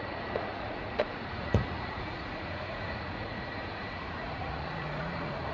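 Jet engines of an easyJet Airbus airliner taxiing on the runway: a steady rush with a thin, constant high whine. Two faint clicks come in the first two seconds.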